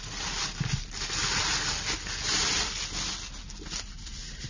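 Plastic bag rustling and crinkling as paperback manga volumes are handled and pulled out, loudest about halfway through.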